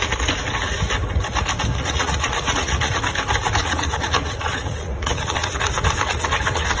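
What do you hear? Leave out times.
Steel spoon rapidly beating instant coffee, sugar and a little water in a bowl, a fast continuous scraping and rubbing against the bowl as the mixture is whipped into a froth.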